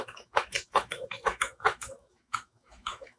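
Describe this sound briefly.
Close-miked eating sounds: quick wet clicks of chewing on kimchi stew and rice, with a wooden spoon mixing in a wooden bowl.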